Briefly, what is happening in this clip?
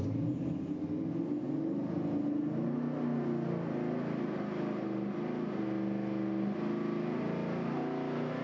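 Ford 347 stroker small-block V8 making a wide-open-throttle dyno pull, its note climbing steadily from just above idle to nearly 5,000 rpm.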